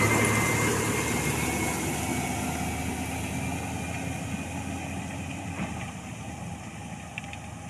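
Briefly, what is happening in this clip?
Claas Ares 946 RZ tractor running under load as it pulls a disc harrow through stubble.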